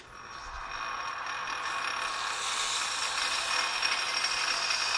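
Precision Matthews 1127 metal lathe switched on with a click and spinning up to a steady whine. Emery cloth is held against the turning workpiece, and the hiss it makes grows over the first couple of seconds.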